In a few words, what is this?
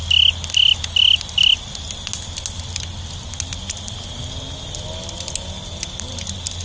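cricket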